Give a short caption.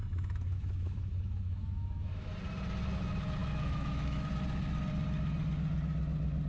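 Supercharged Hemi V8 of a hot rod coupe running with a steady low idle.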